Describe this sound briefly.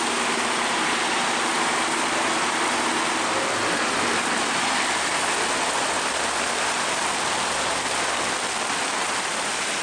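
Heavy tropical downpour hissing steadily on the road, with city buses driving past through standing water, their engines and tyre spray under the rain.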